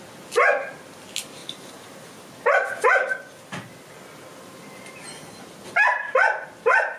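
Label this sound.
dog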